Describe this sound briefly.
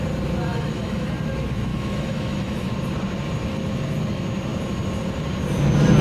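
A passenger ferry's engines droning steadily under way, with a rushing noise.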